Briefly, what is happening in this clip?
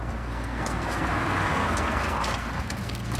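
Vehicle noise: a steady low engine hum.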